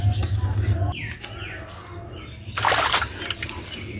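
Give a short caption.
Small birds chirping on and off, with occasional soft knocks and scrapes of a hand smoothing wet mud plaster on a clay stove.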